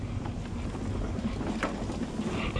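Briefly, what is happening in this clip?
Pride electric mobility scooter driving across a yard, heard as a steady low rumble of motion and wind on the scooter-mounted camera microphone.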